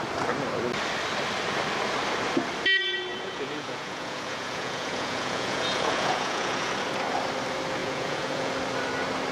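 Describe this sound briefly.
A convoy of cars and SUVs driving by slowly on a dirt track, with continuous engine and tyre noise.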